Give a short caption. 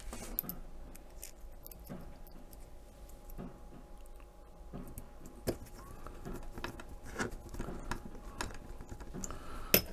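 Small clicks and taps of fingers and a precision screwdriver working a plastic cable clamp onto a plastic model chassis beam, fixing it loosely with a tiny screw.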